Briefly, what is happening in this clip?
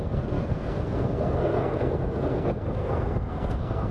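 Distant diesel locomotives of a long coal train working upgrade: a steady low rumble with a faint steady whine above it. Wind buffets the microphone.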